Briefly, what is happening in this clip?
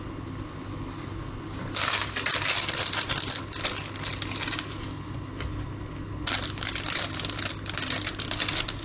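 A spatula clicks and knocks against a frying pan in scattered strokes while an omelette cooks. Later, thin plastic packaging crinkles in two bursts as sliced cheddar is pulled from its bag. A steady low hum runs underneath.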